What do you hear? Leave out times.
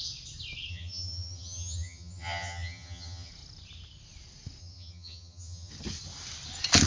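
Birds chirping in the background.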